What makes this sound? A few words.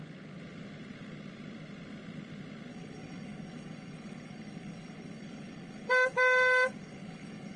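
car horn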